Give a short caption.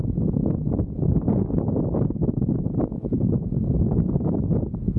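Wind buffeting the microphone, a steady low rushing noise that flutters in level.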